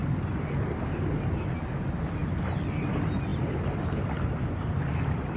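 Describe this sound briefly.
Steady low drone of boat engines across the harbour water, mixed with wind noise on the microphone.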